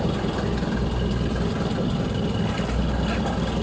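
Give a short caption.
Outrigger fishing boat's engine running steadily, a continuous low drone.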